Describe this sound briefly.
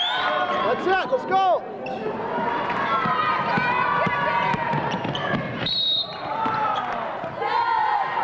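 Live basketball game sound in a gym: a ball bouncing on the hardwood, short high sneaker squeaks a few times, and players and spectators calling out.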